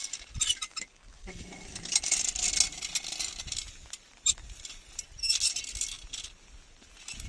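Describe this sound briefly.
Stone roller dragged back and forth over packed earth.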